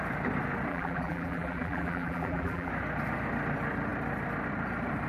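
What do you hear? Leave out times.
Massey Ferguson 385 tractor's four-cylinder diesel engine running steadily as it drives across a field, heard close up from the driver's seat.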